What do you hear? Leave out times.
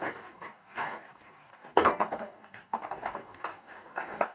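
A corgi nosing and pawing a small cardboard treat box on a wooden floor: irregular scraping, knocking and rustling as the box is shoved and tipped about.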